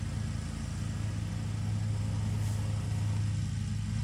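John Deere Z930M zero-turn mower's V-twin engine running steadily while mowing, heard from a distance as a steady low hum.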